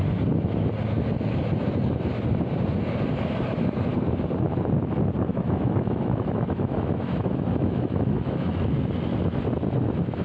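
Steady wind noise on the microphone while riding a motorcycle in traffic, with engine and road noise beneath it.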